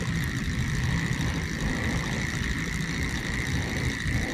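Electric trolling motor running steadily: a low hum with a constant high whine.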